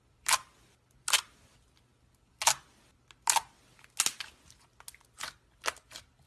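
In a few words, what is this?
slime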